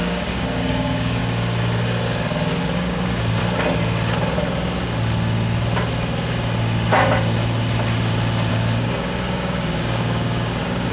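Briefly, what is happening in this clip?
Volvo EC25 mini excavator's diesel engine running steadily, its note swelling and dropping back as the boom, arm and bucket are worked.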